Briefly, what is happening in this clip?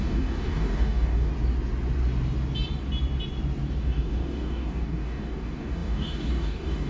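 A car driving in city traffic: a steady low engine and road rumble, with a few short, high-pitched car-horn toots.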